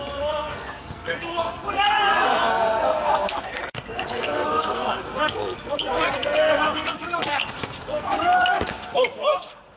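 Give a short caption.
Players and spectators calling out and chattering, mixed with sharp thuds of a football being kicked and bouncing on a hard court surface.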